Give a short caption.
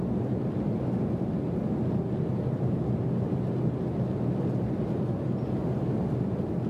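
Steady cabin noise inside an Embraer E190 jet airliner in flight: its two GE CF34-10E turbofan engines and the rushing airflow blend into an even rumble with a low steady hum.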